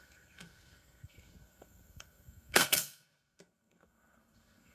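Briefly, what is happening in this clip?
Hitachi NT50AE2 pneumatic 18-gauge brad nailer firing brads into plywood.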